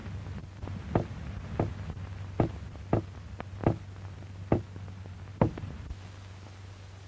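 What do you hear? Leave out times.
A hammer striking a hard surface, used as a loud noise stimulus to test the isolated dog's head for reflexes.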